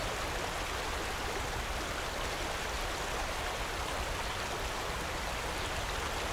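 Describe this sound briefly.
Steady rush and burble of a stream spilling over a row of small cascades into a pool.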